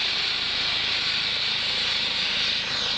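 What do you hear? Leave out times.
Air ambulance helicopter running on the helipad before take-off: its turbines and rotor give a loud, steady high-pitched hiss that holds at one level throughout.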